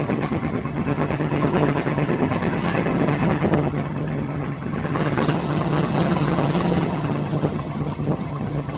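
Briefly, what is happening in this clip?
Passenger train coach running at speed, heard from its open doorway: a steady rumble with the wheels clacking irregularly over the track.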